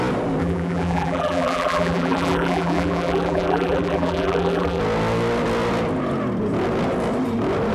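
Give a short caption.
Drift car engine revving hard up and down while its rear tyres squeal and skid.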